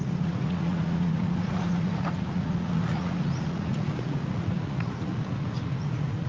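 A steady low motor drone, like an engine running, with a few faint short chirps above it. The sound drops out for an instant at the very start.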